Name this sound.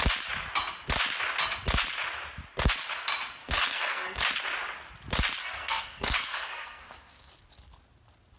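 gunshot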